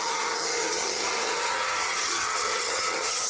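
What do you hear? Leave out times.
Handheld electric sander running steadily as it grinds down peeling pool plaster, a steady motor hum with a thin high whine above it.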